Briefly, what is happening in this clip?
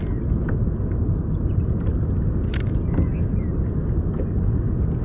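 Steady low rumble of wind on the microphone, with scattered short clicks and brief hissy patches.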